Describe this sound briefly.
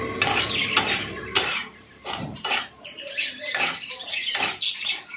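Flat metal spatula scraping and knocking against a black frying pan, stirring a frying onion and tomato mix in quick, irregular strokes.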